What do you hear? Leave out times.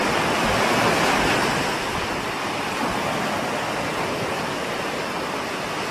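Ocean surf breaking on a beach: a steady rush of water that swells and ebbs as waves break and wash up the sand.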